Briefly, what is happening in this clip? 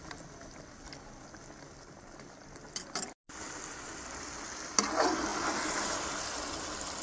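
Chicken karahi curry bubbling and sizzling in a metal karahi as its yogurt liquid cooks down over the flame.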